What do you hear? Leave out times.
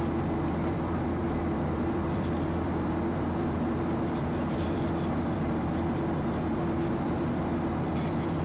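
Loud, steady cabin noise of a Boeing 737-800 in flight: the drone of its CFM56-7 turbofan engines, with a low hum and a few steady tones, under rushing air.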